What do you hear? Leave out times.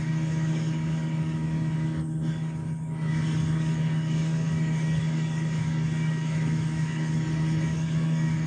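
Outboard motor running steadily at speed, pushing a small open boat: a loud, even engine drone.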